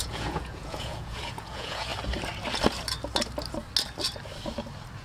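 Wet squelching and smacking of hands rubbing marinade into a raw whole chicken in a stainless steel bowl, with a series of short sharp clicks and slaps, most of them in the second half.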